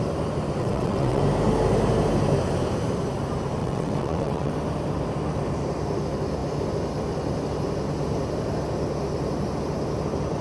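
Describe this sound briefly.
A Mercedes-Benz diesel coach bus running as it moves slowly forward.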